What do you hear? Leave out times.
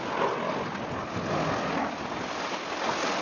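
Wind buffeting the microphone over the steady wash of the sea.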